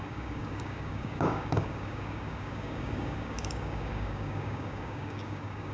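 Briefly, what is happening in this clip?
Shimano Stella 2000SHG spinning reel turned by hand, its gears whirring steadily while its freshly fitted line roller and bearing are tried out.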